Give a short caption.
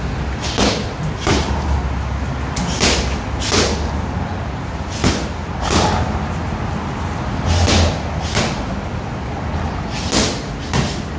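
Boxing gloves punching a trainer's focus mitts and body shield.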